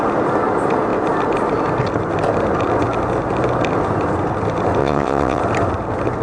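Inside a car driving on a wet road in the rain: a steady rush of tyre and road noise over the engine's low hum, with scattered light ticks of raindrops hitting the windscreen.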